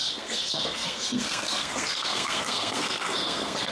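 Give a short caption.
Licorice-root sherbet poured in a long stream from a raised bowl, splashing steadily into a metal basin and frothing up into foam.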